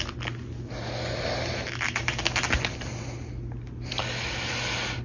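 Handling noise from a plastic action figure as a replacement head is worked onto it: faint scrapes, with a quick run of small plastic clicks about two seconds in.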